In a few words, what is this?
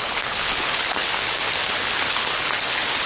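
rain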